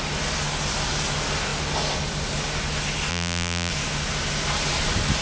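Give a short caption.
Pressure washer running steadily: the constant hiss of a high-pressure water jet spraying the wall, over a steady engine hum.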